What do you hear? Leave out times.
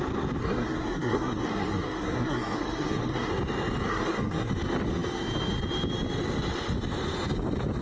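Large-scale radio-controlled Mi-24 Hind model helicopter running on the ground.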